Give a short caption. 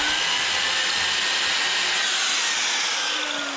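Angle grinder with a cut-off disc spinning up with a rising whine and cutting through the steel frame.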